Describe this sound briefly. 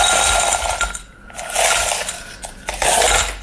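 Ice cubes tipped from a container clattering and clinking into a glass tumbler in several rushes.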